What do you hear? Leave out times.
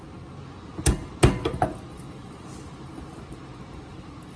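Chef's knife cutting garlic cloves on a wooden cutting board.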